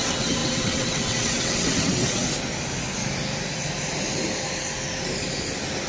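Water spray jet hissing and splashing steadily onto the plastic front grill of a split air conditioner's indoor unit as it is washed, with a faint steady whine beneath; the spray gets slightly louder just after the start and eases a little about two and a half seconds in.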